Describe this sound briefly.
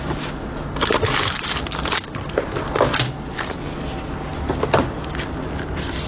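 Cardboard motherboard box and its paper and packaging contents being opened and handled by hand: scattered knocks and scrapes of cardboard.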